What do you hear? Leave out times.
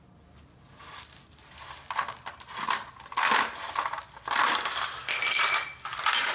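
Dishwashing at a kitchen sink, with running water and clinking dishes.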